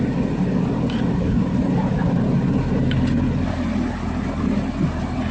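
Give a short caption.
Steady rush of a shallow rocky stream flowing over stones.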